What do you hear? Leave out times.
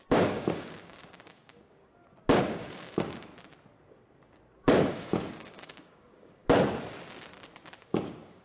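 Aerial fireworks bursting overhead.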